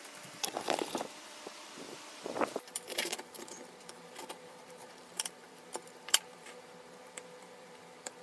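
Two short bursts of jangly rattling, then a table knife cutting a flatbread and tapping a ceramic plate in a few sharp clicks, over a faint steady hum.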